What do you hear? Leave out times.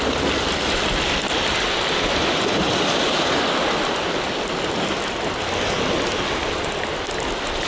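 Small waves washing onto a shingle and rock shore, with wind buffeting the microphone: a steady sea-and-wind wash.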